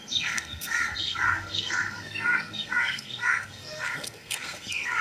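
A crow cawing repeatedly, a run of harsh caws at about two a second.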